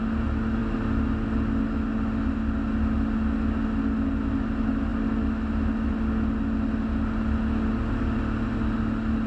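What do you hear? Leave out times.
Atol 650 light-sport amphibian's engine droning steadily in flight, heard from a wing-mounted camera, with a steady rush of airflow over it.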